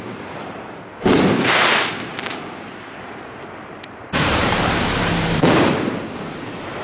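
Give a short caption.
Double Scud firework rockets going off in the air: a series of sudden loud bangs with rushing, crackling noise after them.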